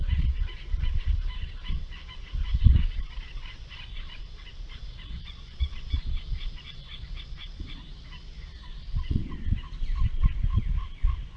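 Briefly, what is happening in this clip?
A large flock of geese honking, a dense chorus of overlapping calls throughout, with irregular low thumps underneath.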